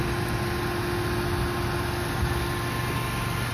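Peugeot 207 CC standing with its retractable hardtop closing: a steady mechanical hum from the roof mechanism and the running car, with a couple of faint knocks.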